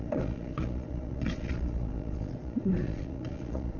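A wooden spatula scraping and tapping a ceramic bowl, with one sharp knock just after the start and a few faint ticks after it, as a spice marinade is scraped out onto chicken and vegetables.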